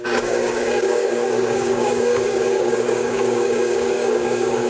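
Electric mixer switched on about a quarter second in, its motor then running at a steady speed with a whine and hiss as it beats thick fruitcake batter with candied fruit and pecans.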